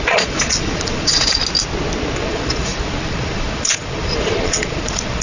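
Scattered small clicks and taps from a toy monster truck and its plastic key launcher being handled: one sharp click about a third of a second in, a quick cluster of clicks around a second and a half, another click near four seconds, then a few faint ticks.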